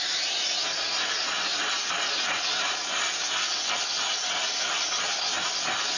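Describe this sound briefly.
Bissell Slim Steam (BA-BS2233S) steam cleaner jetting steam from its nozzle in a steady, loud hiss.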